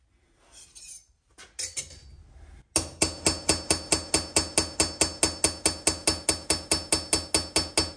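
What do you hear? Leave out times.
Carbide straightening hammer tapping a warped, hardened Magnacut steel chef's knife blade on a small anvil to straighten it.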